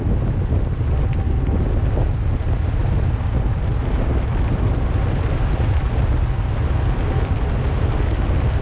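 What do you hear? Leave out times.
Loud, steady wind buffeting an action camera's microphone at speed on a fast kick-scooter descent, a deep rumbling rush with no breaks.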